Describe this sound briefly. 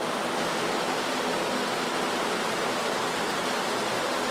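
Steady, even rushing noise with a faint low hum under it, unchanging throughout, with no distinct events.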